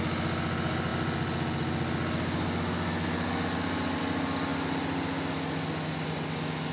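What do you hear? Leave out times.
Newly installed Weichai diesel generator set running steadily on its first test run.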